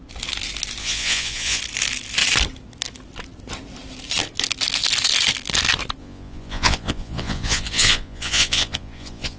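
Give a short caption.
Hands squeezing and crushing cured construction foam.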